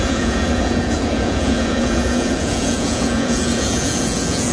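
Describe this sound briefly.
Union Pacific freight train rolling through a grade crossing.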